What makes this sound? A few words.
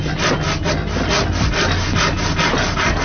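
handsaw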